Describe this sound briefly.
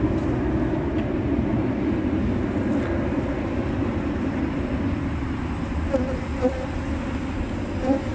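Honeybee colony in an opened hive buzzing, a steady wavering hum of many bees.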